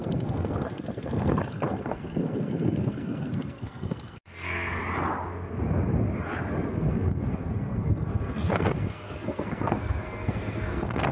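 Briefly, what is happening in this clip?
A moving scooter heard from on board: loud, steady rushing and buffeting of wind on the microphone over the engine running.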